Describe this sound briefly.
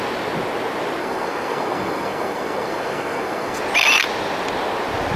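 Steady outdoor hiss of wind and sea along a rocky shore.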